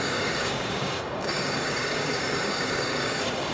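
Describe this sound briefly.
Car assembly-line machinery running: a steady mechanical hum.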